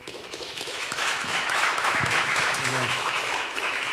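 Congregation applauding, starting about a third of a second in and swelling to a steady clapping, with a few voices mixed in.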